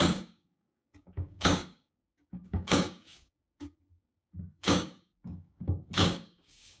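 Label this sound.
stapler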